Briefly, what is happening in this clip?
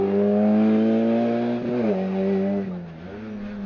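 Small hatchback race car's engine revving hard, its pitch rising and falling over and over with the gear changes and lifts through the slalom gates.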